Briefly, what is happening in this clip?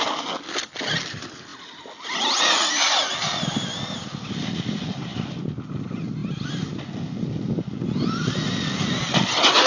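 Traxxas Stampede VXL RC monster truck's brushless Velineon motor whining, rising and falling in pitch in repeated bursts of acceleration, with a steady low rumble underneath.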